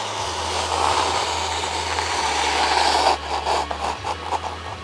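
Razor blade slicing through foam board along a steel ruler at a 45-degree bevel: a long scraping cut for about three seconds, then a quick run of short scratchy ticks.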